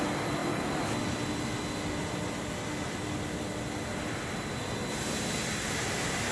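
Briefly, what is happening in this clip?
Steady industrial machinery noise of a steel pipe mill line: steel strip running off the coil through guide rollers and winding around a horizontal spiral accumulator, with a thin constant whine over the rumble and hiss.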